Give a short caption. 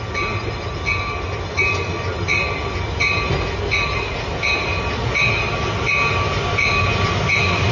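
Amtrak Pacific Surfliner passenger train pulling into the station.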